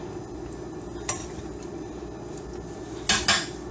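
Metal tongs clinking against a stainless steel colander of peeled shrimp, twice in quick succession near the end, with a single click about a second in, over a steady low hum.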